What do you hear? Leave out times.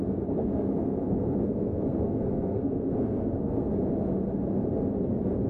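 Keihan 9000 series electric train (Toyo GTO-VVVF equipment) running steadily between stations, heard from inside the car: a constant rumble of wheels on rails and running gear with no braking or stop.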